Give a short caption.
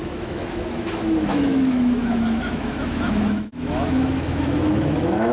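Mercedes C63 AMG's 6.2-litre V8 through an aftermarket IPE exhaust, revved again and again, pitch climbing and falling with each blip.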